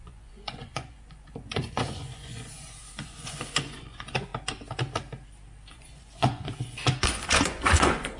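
Handling of a Roborock robot vacuum's plastic mop parts: scattered small clicks and cloth rustles as the mop cloth is pulled off the mop bracket, then a run of louder plastic clicks and knocks near the end as the water tank and mop bracket are fitted to the robot.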